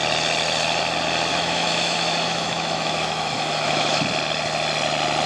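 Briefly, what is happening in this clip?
A John Deere 7810 tractor's six-cylinder diesel engine runs steadily under load as it pulls a cultivator through dry stubble.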